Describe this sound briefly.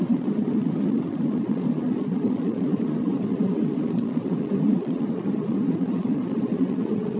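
Steady cabin roar inside an Airbus A320 airliner on its landing approach, heard from a window seat.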